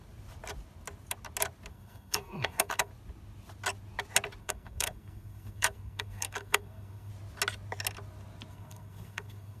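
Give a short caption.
Ratchet wrench clicking in short, irregular strokes while tightening a car battery terminal nut.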